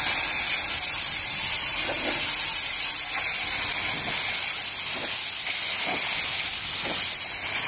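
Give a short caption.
High-pressure water jet from a pressure-washer lance spraying against the rear doors of a box semi-trailer: a steady, loud hiss.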